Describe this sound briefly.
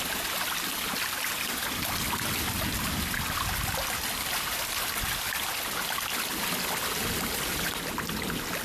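Heavy rain falling during a thunderstorm, a constant hiss full of small drop clicks.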